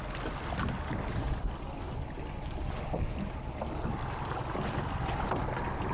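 Boat under way at trolling speed: a steady low rumble of outboard motor and water, with wind buffeting the microphone. A few sharp knocks break through, the loudest near the end.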